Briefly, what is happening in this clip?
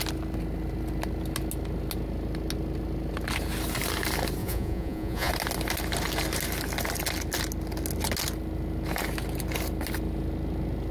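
Foil-lined potato chip bag crinkling and crackling as it is handled and opened, and a hand rummages among the kettle-cooked chips inside.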